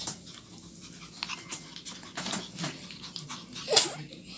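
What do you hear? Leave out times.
Shih Tzu puppies playing: short yips and whimpers among small scratching and clicking sounds.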